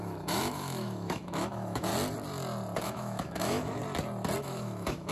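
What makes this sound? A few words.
car engine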